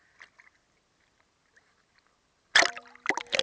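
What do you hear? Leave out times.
Sea water sloshing and splashing against a waterproof action camera at the surface.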